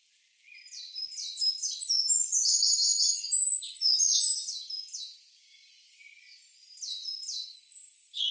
Soundscapes > Nature
A recording from Hopwas woods. Edited using RX11.